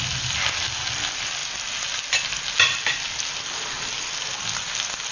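Fish steaks sizzling in hot oil on a black iron tawa, a steady frying hiss with a couple of sharp pops about two and a half seconds in. The fish is nearly cooked through.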